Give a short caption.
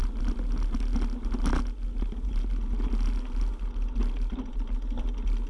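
Riding a bike over a loose, rocky gravel trail: steady wind rumble on the handlebar-mounted camera.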